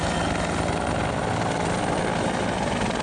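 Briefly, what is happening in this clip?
Firefighting helicopter flying low and coming in to land, its rotor blades and turbine engine running steadily, with a thin high turbine whine over the rotor noise. The rotor pitch slowly rises and falls as it moves.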